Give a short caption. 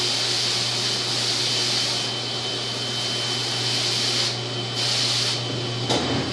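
Industrial ultrasonic parts-cleaning tank running with agitation and filtration, cleaning an aluminium engine block in a hot detergent bath. It makes a steady high hiss over a low hum.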